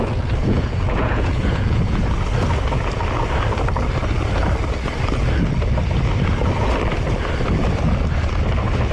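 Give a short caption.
Wind buffeting the microphone.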